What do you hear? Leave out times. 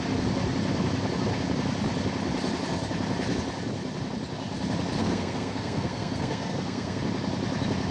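Running noise of an LHB passenger coach at speed, heard at its open doorway: a steady rumble and rattle of wheels on the rails.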